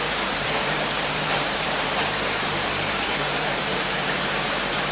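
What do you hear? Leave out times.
Steady, even hiss with a faint low hum underneath, unchanging throughout; no distinct events.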